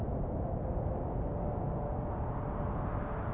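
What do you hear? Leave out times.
Steady low rumbling drone with two held mid-pitched tones sounding over it, even in level throughout.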